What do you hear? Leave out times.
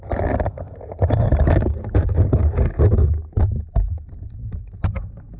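Handling noise from a GoPro camera in its housing moving about inside a dry well.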